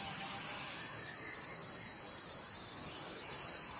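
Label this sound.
insects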